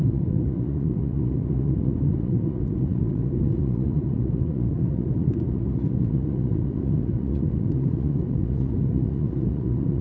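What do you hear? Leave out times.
Steady low roar of an airliner's jet engines and rushing air, heard from inside the passenger cabin.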